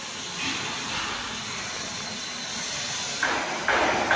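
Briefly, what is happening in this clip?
Steady hissing background noise of a factory workshop.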